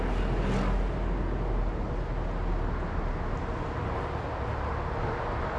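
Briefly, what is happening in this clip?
Steady road traffic noise from a city street, cars and buses passing.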